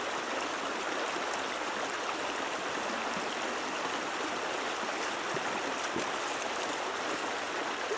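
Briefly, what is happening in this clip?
A steady rush of a small rocky stream running through a shallow riffle.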